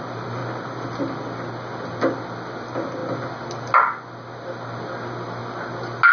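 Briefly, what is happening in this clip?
African grey parrot making short sharp clicks and pops.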